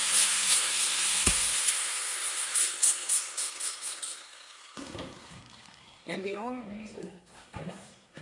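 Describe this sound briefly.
Corded angle grinder grinding a notch into the edge of a small sheet-metal piece, running at speed with a high whine.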